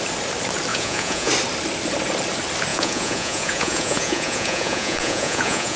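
Steady rain in a wet conifer wood, with scattered drops ticking and dripping. One sharp click about five seconds in.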